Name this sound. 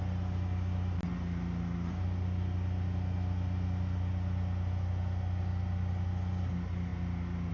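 truck engine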